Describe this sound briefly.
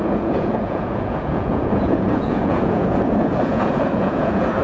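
Freight cars of a long Canadian National mixed freight train rolling past, steel wheels rumbling and clacking on the rails.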